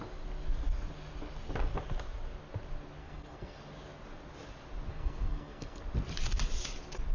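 Craft knife slicing through a paper pattern sheet on a cutting mat, with the paper rustling and scraping as it is held and turned. The loudest scratchy swish comes about six and a half seconds in, followed by soft knocks as the sheet is handled.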